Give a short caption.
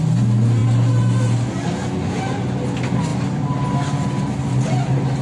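Kyiv-12.03 trolleybus running, heard from inside the cabin.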